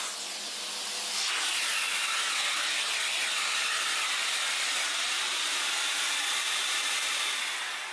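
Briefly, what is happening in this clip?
Electrolux Ultra Silencer Green ZUSG3000 canister vacuum cleaner running, its small nozzle drawing air over a fabric chair seat as a steady hiss with a few brief knocks as the nozzle moves.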